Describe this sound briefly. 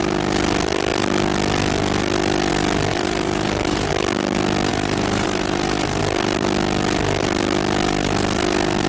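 A loud, steady mechanical drone that holds one unchanging pitch and level throughout, like an engine or generator running at constant speed.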